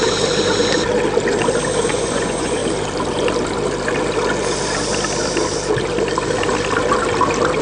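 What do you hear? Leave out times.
Underwater bubbling and rushing from a scuba diver's breathing, swelling and fading.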